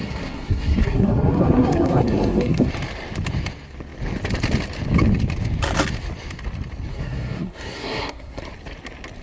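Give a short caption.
Downhill mountain bike ridden fast over a rough dirt and gravel trail: tyres on loose ground and the bike rattling over bumps, rising and falling with the terrain.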